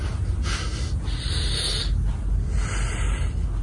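Three hissing breaths close to the microphone, the loudest about two seconds in, over a steady low rumble.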